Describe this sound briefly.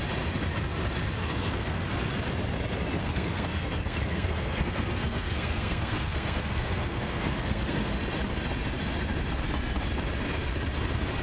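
Freight cars of a long mixed freight train, tank cars and covered hoppers, rolling past close by.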